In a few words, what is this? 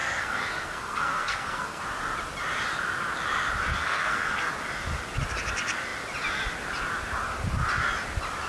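animal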